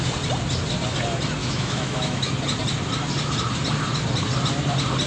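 Birds calling: a dense run of short, high chirps repeating several times a second, with a few lower calls now and then, over a steady low hum.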